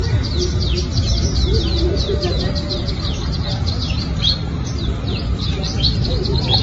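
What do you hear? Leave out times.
Small birds chirping in many quick, short, falling notes that keep up without a break, over a low steady background rumble.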